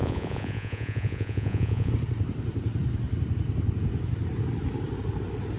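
Wind buffeting the microphone: a gusting low rumble that swells near the end.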